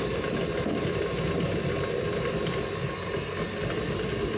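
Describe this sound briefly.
KitchenAid stand mixer's motor running steadily while its beater creams butter and sugar in a metal bowl.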